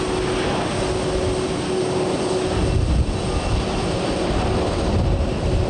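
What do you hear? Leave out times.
Airbus A330-900's twin Rolls-Royce Trent 7000 turbofans at takeoff thrust, a loud, steady jet noise with a deep rumble and a faint steady hum on top, as the airliner finishes its takeoff roll, lifts off and climbs away.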